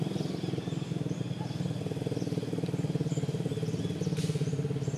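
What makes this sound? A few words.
engine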